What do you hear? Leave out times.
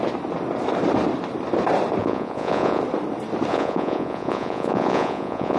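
Many fireworks and firecrackers going off at once all around, a continuous crackle and pop with frequent sharper bangs that sound like gunshots.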